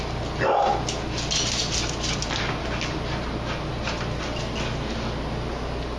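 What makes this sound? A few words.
dog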